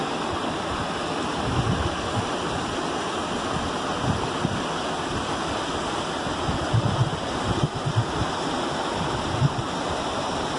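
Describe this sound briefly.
Steady rush of creek water spilling over boulders at a small waterfall.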